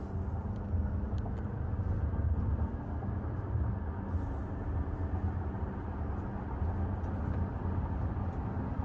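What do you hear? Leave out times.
Road and engine noise of a 2024 Toyota RAV4 Limited on the move: a steady low rumble of tyres and its 2.5-litre four-cylinder.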